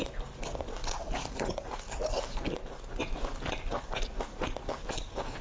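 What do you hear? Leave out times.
Close-miked biting and chewing of crisp deep-fried sesame balls, the crust crunching in many quick, sharp cracks.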